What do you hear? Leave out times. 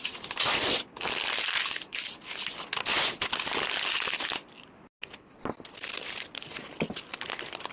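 Paper crumpled by hand into a tight ball.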